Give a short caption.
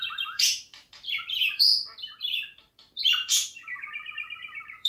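Budgerigar warbling and chattering: a rapid, unbroken run of chirps, clicks and squeaky warbled notes.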